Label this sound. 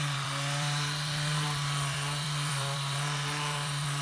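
orbital sander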